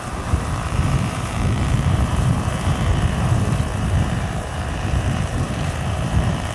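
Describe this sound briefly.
Vario CH-47 Chinook electric scale model tandem helicopter flying low past, its two rotors giving a low, steady chop with a faint whine from the electric drive.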